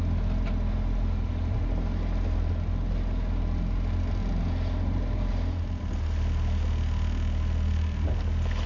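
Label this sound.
outboard motor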